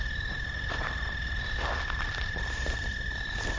Commercial Township, NJ, USA - night field crossing ll
great horned owls and screech owls are featured calling as I circle my tracks in a field, pre-dawn.